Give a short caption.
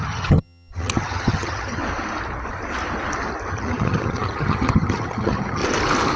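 Steady rush of wind and sea water.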